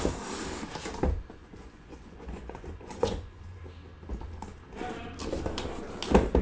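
Corrugated cardboard shipping case rustling and scraping as it is slid up off the shrink-wrapped boxes inside it, with a few knocks.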